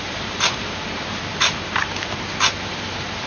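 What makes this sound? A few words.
clock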